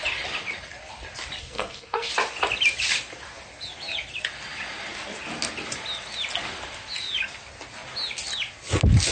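Chicks peeping, a scatter of short, high chirps that fall in pitch; a single loud thump near the end.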